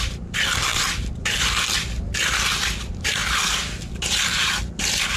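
Repeated scraping, crunching strokes of digging in wet beach sand, about one a second, following a razor clam's burrow.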